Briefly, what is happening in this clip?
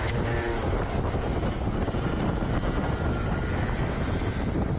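Small two-stroke moped scooter engine running at speed, with heavy wind rushing over the microphone.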